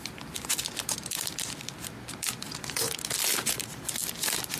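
Foil trading-card pack wrapper being torn open, crinkling and tearing in a run of sharp, irregular crackles, with the loudest, longest tear about three and a half seconds in.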